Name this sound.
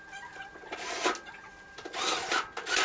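cordless drill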